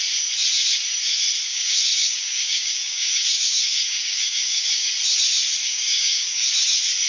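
Steady high-pitched hiss of an evening insect chorus, swelling and fading irregularly about once a second.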